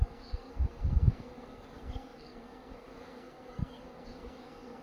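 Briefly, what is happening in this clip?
Asian honeybees (Apis cerana) humming steadily from an open hive, with a few low knocks and bumps of wooden frames being pried and shifted.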